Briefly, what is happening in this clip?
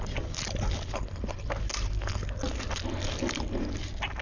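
Close-miked eating: chewing and crunchy bites, with many small mouth clicks and the squish of a hand mixing rice on a steel plate.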